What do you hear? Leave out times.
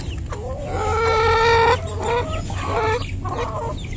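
A flock of chickens clucking and calling while pecking at feed.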